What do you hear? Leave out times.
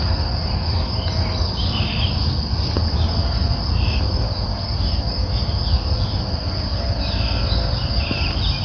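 Crickets singing in one steady, unbroken high trill, with a few short higher calls scattered over it and a low rumble underneath.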